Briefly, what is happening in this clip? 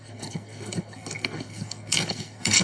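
Knife and hands working a fish on a hard kitchen counter while it is cleaned: scattered scrapes and sharp clicks in bursts, with a faint steady low hum underneath.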